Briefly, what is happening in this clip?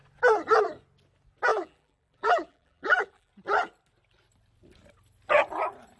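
Leonberger barking in play: about nine loud barks, singly and in quick pairs.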